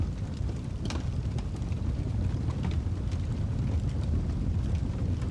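Fireplace fire burning with a steady low rumble and irregular crackles and pops. One louder pop comes just after half a second in and another about halfway through.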